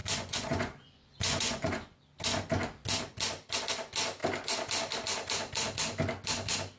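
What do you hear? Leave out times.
Olympia SM3 manual portable typewriter being typed on: rapid key strikes clacking against the platen in bursts, with short pauses between runs of typing.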